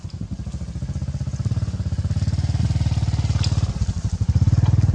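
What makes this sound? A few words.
engine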